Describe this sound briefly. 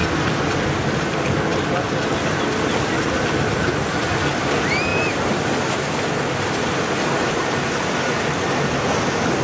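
Steady rushing noise of waves and moving water.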